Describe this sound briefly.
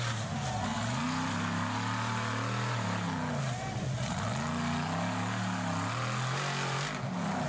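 Engines of lifted mud-bog trucks revving hard, the pitch climbing and falling again and again as the tyres churn through deep mud.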